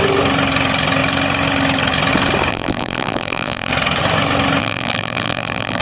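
Tractor engine idling steadily, with a fine even chug and a faint steady hum.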